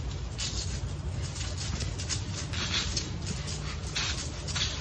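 Homemade salt-based deer mineral mix shaken out of a handheld canister onto bare dirt: dry granular pattering in short, irregular bursts.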